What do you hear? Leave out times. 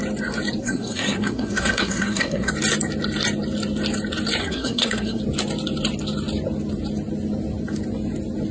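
Caracal chewing and tearing raw chicken.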